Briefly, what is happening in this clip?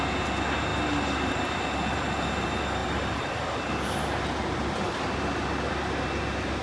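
Train running past on the track.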